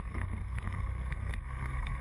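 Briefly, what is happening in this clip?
Rotax Max Junior 125cc two-stroke single-cylinder kart engine heard from on board, revving up and falling back again and again as the kart accelerates and brakes through corners.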